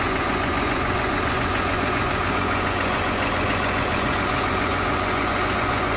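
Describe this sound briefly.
Cat 320D2 excavator's diesel engine idling steadily.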